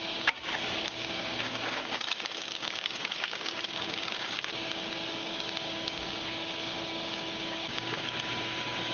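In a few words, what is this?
angle grinder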